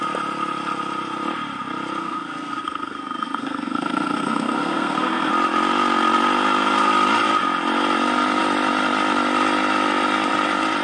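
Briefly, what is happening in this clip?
KTM enduro motorcycle's single-cylinder engine running on a gravel track, revving up and easing off as the throttle opens and closes.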